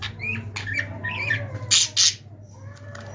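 Budgerigar calling: a run of short warbling chirps, then two loud harsh squawks in quick succession a little past the middle. These are the calls of the surviving bird as it searches the cage for its dead mate.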